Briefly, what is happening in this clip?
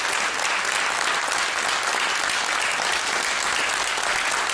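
Large theatre audience applauding, breaking out just as the orchestra and singers finish. The applause is steady and dense.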